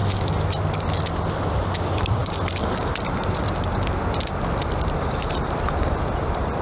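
Light clicks and rustles from handling a freshly caught brown trout, over a steady low outdoor rumble.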